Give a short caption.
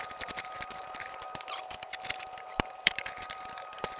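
Fast, dense clicking and crinkling from the grow tent's reflective-lined canopy fabric and frame being handled, with two faint steady tones underneath.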